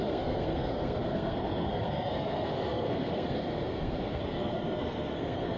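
Ocean surf washing over a flat rock ledge: a steady rush of churning, foaming seawater.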